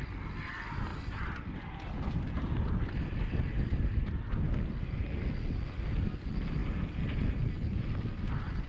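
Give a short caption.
Wind buffeting a GoPro action camera's microphone as a mountain bike rolls along a dirt singletrack, with rough tyre noise over the packed dirt and loose gravel.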